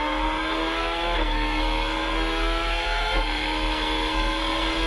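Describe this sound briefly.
Talex M2+ racing prototype's engine at full throttle.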